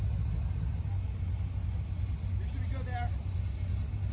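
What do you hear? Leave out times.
A red C2 Corvette Sting Ray restomod's V8 runs with a steady, deep, low rumble as the car creeps past at walking pace. Bits of voices sound over it.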